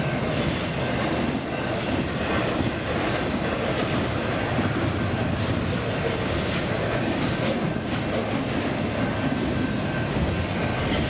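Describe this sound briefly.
Double-stack intermodal freight train rolling past at close range: a steady rumble and clatter of steel wheels on the rails as the loaded well cars go by.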